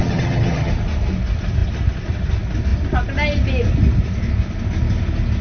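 An engine idling with a steady low rumble, and a person's voice briefly about halfway through.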